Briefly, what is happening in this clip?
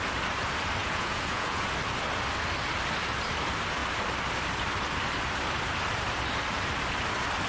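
Steady rain falling on a roof: an even hiss of rain with a low rumble beneath, unchanging throughout.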